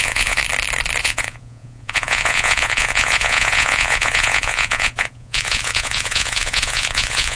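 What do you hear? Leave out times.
Fast, continuous typing on a Rainy75 mechanical keyboard with stock MMD Princess tactile switches and Dreamscape dye-sub Cherry-profile PBT keycaps: a dense clatter of keystrokes in five runs, broken by four short pauses.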